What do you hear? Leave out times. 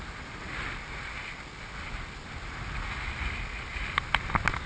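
Wind blowing across the microphone on an open slope.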